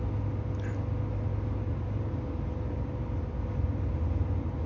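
A steady low mechanical rumble with a constant hum, and a faint click about half a second in.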